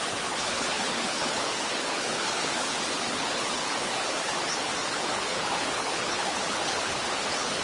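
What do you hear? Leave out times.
Steady outdoor ambience: an even hiss, with a few faint, short chirps scattered through it.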